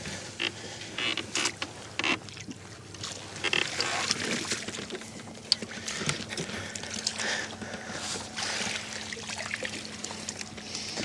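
A hooked bass splashing and thrashing at the surface beside a kayak as it is fought in and scooped into a landing net, with irregular water splashes and knocks of rod, net and hull. A faint steady hum lies underneath.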